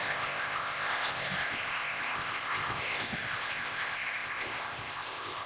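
Sliced potatoes with onion, carrot and mushrooms frying in oil in a pot, a steady even sizzle as they are stirred with a spatula.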